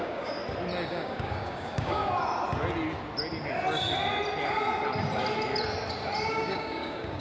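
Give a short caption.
Basketball game in a gym: the ball dribbled on the hardwood floor, with players' and onlookers' voices calling out and echoing in the large hall.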